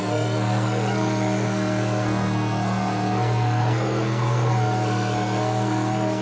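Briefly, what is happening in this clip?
Vintage farm tractor engine working hard under load as it drags a weight-transfer sled in a tractor pull.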